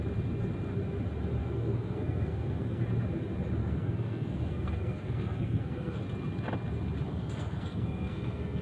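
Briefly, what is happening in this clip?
Airliner cabin noise while taxiing: a steady low rumble of the jet engines at taxi power and the wheels rolling over the taxiway, with faint voices in the cabin.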